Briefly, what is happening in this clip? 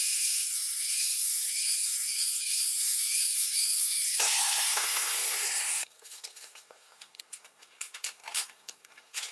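Angle grinder with a cutting disc cutting through iron plate held in a bench vise, its pitch wavering under load.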